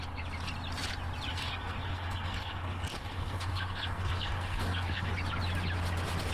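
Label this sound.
chicken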